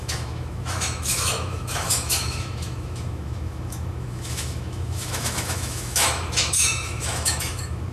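African grey parrot making scattered short clicks and brief calls, mixed with taps of its beak and feet on the metal cage. Two of the sounds, a little after five and a half seconds in, are louder and sharper than the rest.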